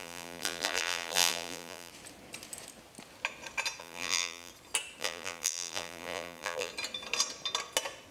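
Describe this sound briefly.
Steel handle tubes and a bolt of a reel mower's handle assembly clinking and knocking against each other as the handle is fitted and the bolt is pushed through its holes.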